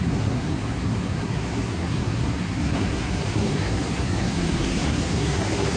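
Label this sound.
ocean waves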